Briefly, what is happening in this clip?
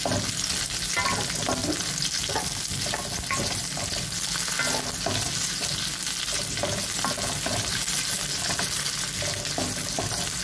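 Onion, potato, ginger and garlic sautéing in oil in a metal wok: a steady sizzle, with a wooden spoon stirring and tapping against the pan in short irregular clicks.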